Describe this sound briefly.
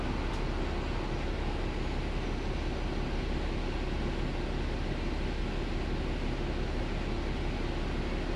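The diesel engine of an Enviro400 double-decker bus drones steadily, heard from inside on the upper deck, on a run described as really sluggish.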